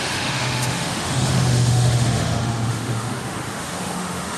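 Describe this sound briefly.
Road traffic.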